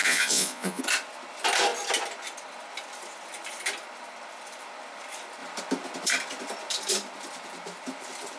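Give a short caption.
Scattered clicks, taps and light clattering from hands-on installation work, handling the hanging parts and an aluminium stepladder. The sounds come in bunches.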